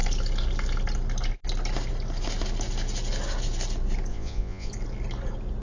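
Dirty rinse water dripping and trickling through a small mesh strainer into a plastic tub as soaked black rice is drained, with many small irregular drips. The sound drops out for an instant about a second in.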